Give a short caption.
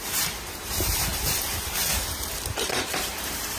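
Rustling and knocking of clothes and a plastic sack being handled and rummaged through, in a series of short sharp noises.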